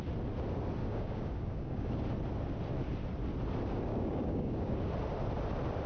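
Wind buffeting the camera microphone: a loud, steady rushing noise, heaviest in the low end, with no separate events.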